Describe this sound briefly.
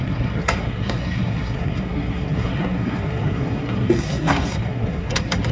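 Telehandler's diesel engine idling steadily, with a few sharp clicks and knocks.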